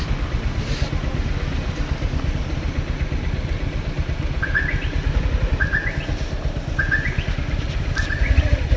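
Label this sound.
motorcycle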